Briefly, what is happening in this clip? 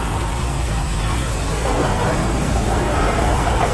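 Pressure-washer jet hissing steadily as it sprays onto a garden-tractor frame and tyres.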